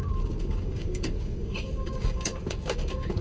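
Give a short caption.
Steady low rumble inside the passenger cabin of an Airbus A380 on the ground after landing.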